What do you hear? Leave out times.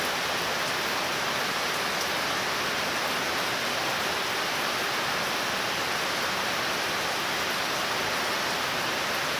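Heavy rain falling in a steady, even hiss that does not change.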